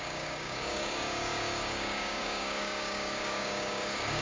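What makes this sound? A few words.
engine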